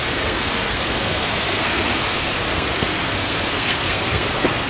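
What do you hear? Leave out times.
Steady rush of running water from a small forest brook.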